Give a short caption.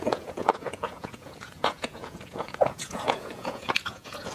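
Close-miked biting and chewing of skewered oysters in garlic-chili sauce, a dense run of short clicks and smacks from the mouth.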